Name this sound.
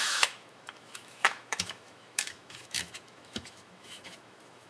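electric screwdriver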